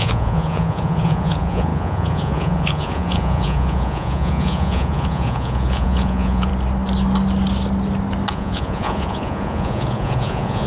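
Blood cockle shells clicking as they are picked from the tray and prised open by hand, with chewing in between; a sharp click about eight seconds in is the loudest. A steady low hum lies under it.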